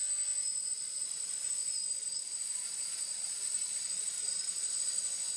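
DJI Flamewheel F450 quadcopter hovering low over the ground, its four motors and propellers making a steady buzz with a high whine.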